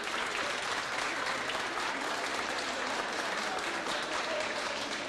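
Audience applauding, many people clapping hands at once.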